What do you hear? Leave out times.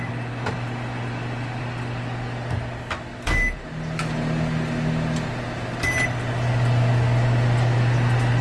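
Built-in oven's fan humming steadily.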